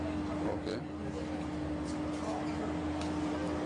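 Steady background noise with a constant hum and a low rumble, like traffic or a running motor. A stiff page of a wallpaper sample book is turned partway through, with a brief rustle or two.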